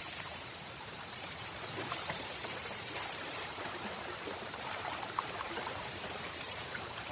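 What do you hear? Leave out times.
Crickets chirring faintly: a steady high trill.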